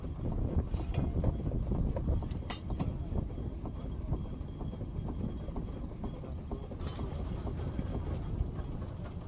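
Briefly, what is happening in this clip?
Vintage steam engines running: a steady low mechanical sound with a few sharp clicks.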